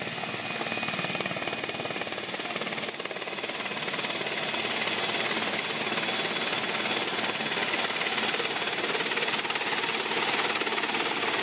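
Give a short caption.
Large helicopter approaching and descending to land, its rotor and engine noise growing steadily louder as it comes close.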